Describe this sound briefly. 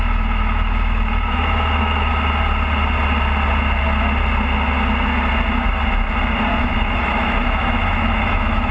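Motorcycle engine running steadily while cruising at road speed, heard from a camera mounted on the bike behind its windshield.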